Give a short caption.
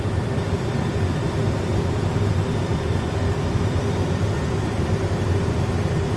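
Airbus A320 full flight simulator's cockpit sound system playing a steady, unbroken low rumble of engine and airflow noise during an approach on one engine with the landing gear down.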